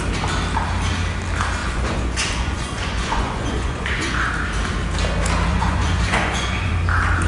Dripping roof, Derelict games hall, Spreepark
Drips falling onto stone, metal and wood in the derelict games hall. Derelict former East Berlin fun fair now abandoned, overgrown and completely surreal.
Berlin, Germany